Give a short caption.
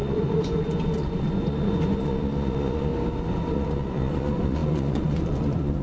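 Airbus A320's IAE V2500 turbofan engines heard inside the cabin over the wing: a steady rumble under a whine that rises slowly in pitch.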